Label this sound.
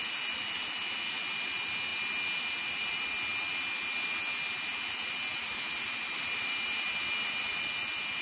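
jet engine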